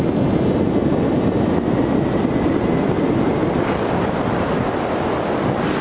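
Steady rushing noise of airflow and the electric motor and propeller on a GoPro riding aboard a Skywalker FPV model airplane in flight.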